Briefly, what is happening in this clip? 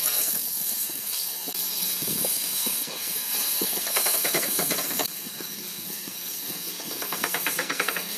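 Wood lathe running: a steady motor hum under the hissing, scraping noise of the spinning wood being worked, with scattered clicks.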